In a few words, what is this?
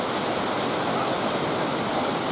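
waterfall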